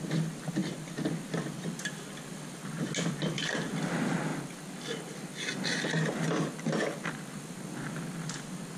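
Clicks, knocks and scraping of a power brake booster being handled by hand and worked out of a car's engine bay, with the sharpest knock a little past the middle.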